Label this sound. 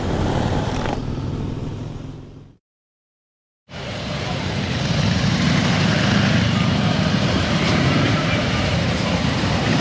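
motorcycle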